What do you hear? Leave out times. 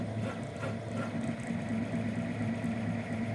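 Monoprice Select V2 (Prusa i3-style) 3D printer running a print at a sped-up 400% print speed: stepper motors and fan running with a steady mechanical hum.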